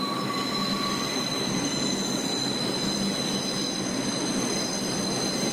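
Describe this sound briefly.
New York City subway 5 train arriving on the far track and slowing to a stop, its steel wheels squealing in several high tones over the rumble of the cars.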